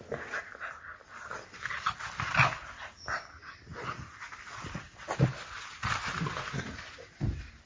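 Two English bulldog puppies tussling over a chew, breathing hard with short irregular bursts of snuffling and scuffling, and a few sharp knocks.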